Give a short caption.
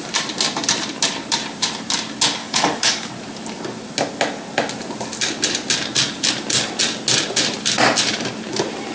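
Screwdriver working the small Phillips head screws out of a Lenovo ThinkPad P50's bottom cover: light clicks and ticks of metal on screw and plastic, coming in quick runs of clicks with short pauses between.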